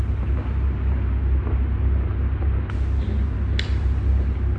Huldange, Luxemburg - Huldange, walking sticks
Auf der Straße. Eine Frau mit Nordic Walking Stöcken geht vorbei.
On the street. A woman with nordic walking sticks passes by.
Troisvierges, Luxembourg, 4 August